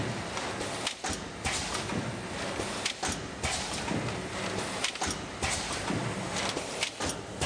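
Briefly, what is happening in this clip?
GC 650/500 automatic plastic thermoforming machine running, a steady mechanical clatter broken by repeated sharp clacks and knocks as it forms, cuts and stacks plastic containers.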